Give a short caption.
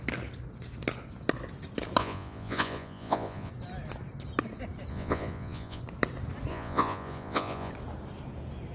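Pickleball paddles striking a hard plastic pickleball: sharp pops scattered through.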